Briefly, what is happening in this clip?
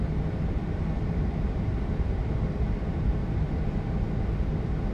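Steady flight-deck noise of an Airbus A220-300 in flight: a low rumble of airflow and its geared turbofan engines, with a faint steady hum.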